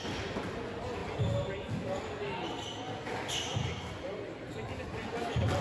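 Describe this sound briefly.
Squash rally.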